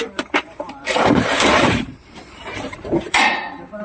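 A metal snake hook probing a woodpile: a few sharp knocks in the first half-second as it strikes the loose wooden planks, then scraping and rattling among the boards and sheet metal.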